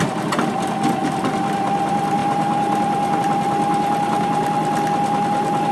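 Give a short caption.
Home electric sewing machine stitching an automatic buttonhole with a one-step buttonhole foot. The motor whine and rapid needle clatter step up in speed a few times, run steady.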